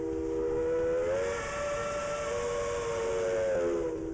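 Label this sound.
steam whistle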